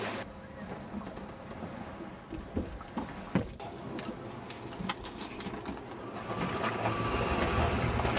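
Scattered knocks and bumps on a small motorboat, then its motor running steadily and louder from about six and a half seconds in as the boat gets under way.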